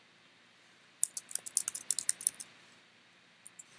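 Computer keyboard typing: a quick run of about a dozen keystrokes in a second and a half, followed by two faint clicks near the end.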